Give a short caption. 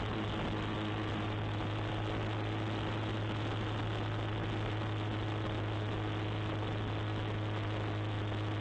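Motorcycle engine running steadily at road speed, loud and close to the microphone.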